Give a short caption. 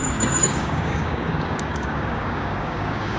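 Steady outdoor city background noise with distant road traffic.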